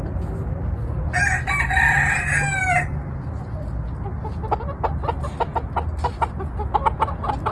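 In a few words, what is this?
chicken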